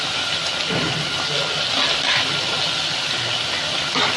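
Pakoras deep-frying in hot ghee: a quiet, steady sizzle, with a metal spatula knocking against the aluminium pot twice, about two seconds in and near the end.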